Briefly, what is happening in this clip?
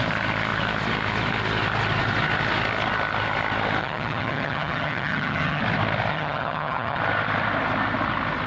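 Mi-8T helicopter's main rotor and twin TV2-117 turboshaft engines at takeoff power as it lifts off and climbs away. The sound stays loud and steady.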